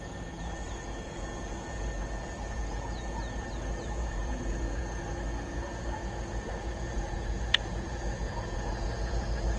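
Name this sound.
freight train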